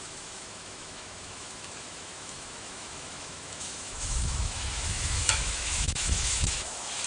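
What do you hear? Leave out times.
Beef patties sizzling on a grill inside wire grill baskets, a steady hiss of fat cooking on the heat.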